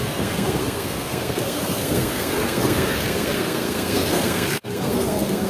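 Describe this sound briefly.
Heavy rain and wind beating on the camera microphone, with rain water striking the camera, as a steady dense rush.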